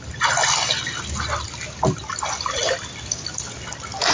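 Calm shallow seawater lapping and dripping at a pebble shore, with a few short knocks, the loudest near the end.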